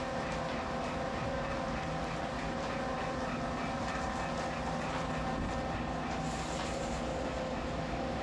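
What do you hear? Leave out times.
Electric portable drum concrete mixer running with a steady hum while concrete turns in the drum.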